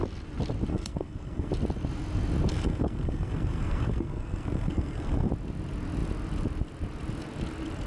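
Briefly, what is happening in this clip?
Steady wind rumble on the microphone while riding along a paved path, with frequent small knocks and rattles from the ride over the surface, and road traffic passing alongside.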